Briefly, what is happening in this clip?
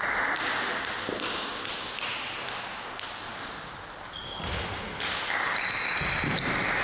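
Table tennis ball clicking back and forth off the bats and table in rallies, with short high squeaks between hits, over steady background noise of a busy sports hall.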